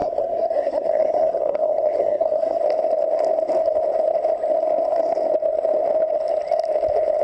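Muffled, steady underwater rush picked up by a camera microphone held under river water, an even dull hiss with no distinct splashes or voices.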